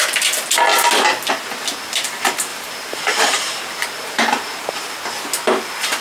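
A cooking pot being scraped and knocked with a utensil as cooked butternut squash soup is scooped and tipped into a plastic blender jug: scattered scrapes and clinks, loudest about half a second in, with a couple of short knocks later.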